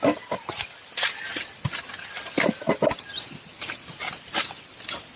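Mangoes being handled in a stainless steel bowl: scattered light knocks and rustles. About two and a half seconds in, three short clucks, the loudest sound.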